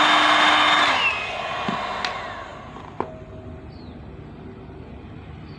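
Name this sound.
heat gun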